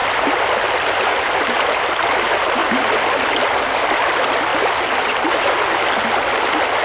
Keifer Creek, Ballwin, Missouri, USA - Keifer Creek Riffle
Recording of a series of riffles in Keifer Creek. Also spelled Kiefer. Named for the Keefer family. It all sounds the same to us down in these hollers.